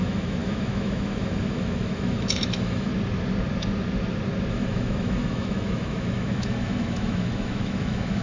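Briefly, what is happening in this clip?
A steady low machine drone runs without change, with a few faint metallic clicks and taps from hand tools during valve lash adjustment.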